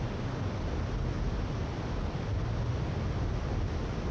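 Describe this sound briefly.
Steady rushing noise of river current flowing past a camera at the water's surface, with a heavy low rumble on the microphone.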